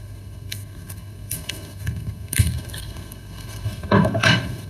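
Knife blade prying the nickel connecting tab off a NiCd cell, its spot welds popping loose: a few sharp metallic clicks about a second apart, then a louder pair of snaps near the end.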